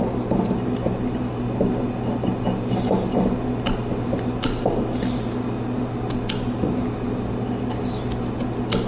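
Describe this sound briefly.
Wine-bottle capsule being cut round the neck with the small blade of a waiter's corkscrew: faint scattered scrapes and ticks. A steady low hum runs underneath.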